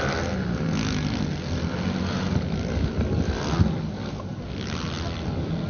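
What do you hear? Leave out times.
Motocross dirt bike engines racing on a dirt track, revving up and down in pitch as the riders accelerate and back off.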